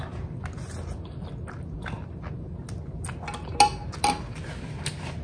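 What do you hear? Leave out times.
A person chewing a mouthful of spicy noodles, close to the microphone, with a run of small wet mouth clicks and smacks.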